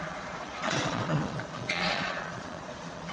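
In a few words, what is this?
metal clank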